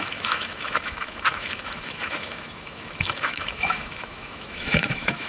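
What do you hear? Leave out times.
Rubber-gloved fingers working through wet mud: scattered squelches, scrapes and small clicks.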